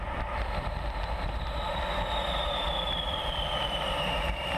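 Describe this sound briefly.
Wind and road noise from a racing bicycle moving at speed in a road-race bunch, heard through an action camera.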